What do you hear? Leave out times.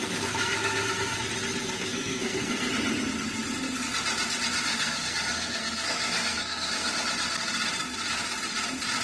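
A turning tool cutting into a spinning Albizia lebbeck bowl blank on a wood lathe, making a steady rough scraping hiss.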